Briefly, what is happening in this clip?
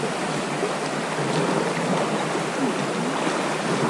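Steady rushing and burbling of river water running over a shallow rocky riffle.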